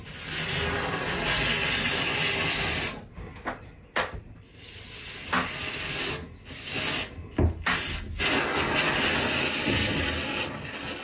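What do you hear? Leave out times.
Aerosol can of expanding foam spraying through its straw nozzle into gaps around ceiling battens: a hiss in stop-start bursts.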